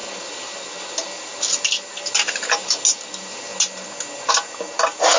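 Metal spoon scraping and tapping cream cheese out of a plastic tub into a stainless steel bowl: a string of irregular clicks and clinks.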